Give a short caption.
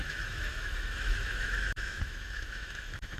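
Kawasaki D-Tracker 250's single-cylinder engine running at low speed as the motorbike rolls slowly, with wind and road noise on the helmet camera.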